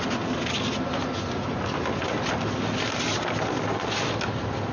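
Paper rustling and light handling clicks as the printed guide sheet is handled, over the steady running noise of the retrofitted Rheem 5-ton air-conditioning condensing unit.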